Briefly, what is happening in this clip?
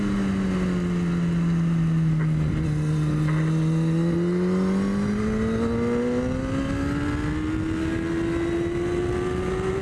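Superbike's inline-four engine heard onboard at track speed over constant wind rush.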